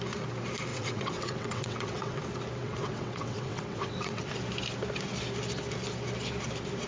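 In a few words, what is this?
screwdriver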